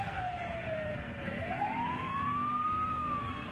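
Fire department pickup truck's siren on wail: one tone sliding slowly down, climbing again about one and a half seconds in and starting to fall near the end, over a low rumble.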